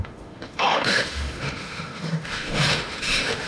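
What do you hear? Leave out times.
A metal spoon stirring and scraping around a stainless steel frying pan through thick hoisin-and-milk sauce. It goes in irregular strokes with clinks and a few short pauses.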